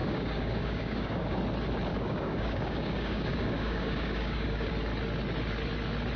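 Heavy surf breaking continuously in rough seas, a loud steady wash of water noise, with wind buffeting the microphone in a deep rumble.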